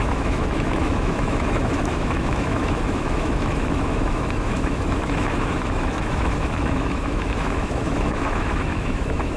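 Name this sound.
wind noise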